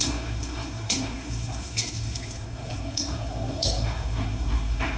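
Oil bubbling and sizzling around a rice-flour vada as it deep-fries in a steel kadai. A few sharp clicks of a steel slotted spoon against the pan come as oil is splashed over the vada.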